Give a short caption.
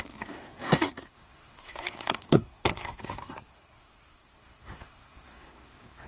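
Handling noise: scattered clicks and knocks with bursts of rustling as fabric and hands brush close to the camera's microphone.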